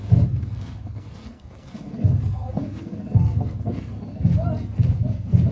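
Indistinct voices over irregular low rumbling outdoor noise, with no clear words.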